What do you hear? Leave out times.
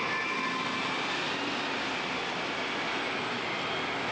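Nova Bus RTS-06 city bus, with a Detroit Diesel Series 50 engine, pulling away from a stop and accelerating down the street.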